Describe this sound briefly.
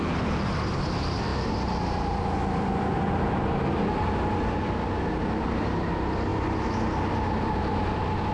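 Go-kart driven at race pace: a motor whine that rises and falls as it speeds up and slows through the corners, over steady wind and tyre noise.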